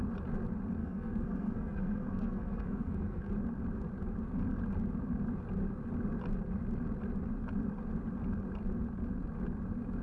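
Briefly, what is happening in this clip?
Steady wind and road rumble picked up by a bicycle-mounted camera while riding, a constant low noise with a few faint clicks.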